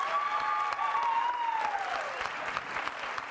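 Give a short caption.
Studio audience applauding.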